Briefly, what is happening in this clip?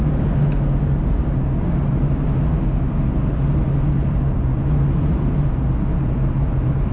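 Volkswagen Kombi van cruising on the highway, heard from inside the cab: a steady engine drone with road and wind noise.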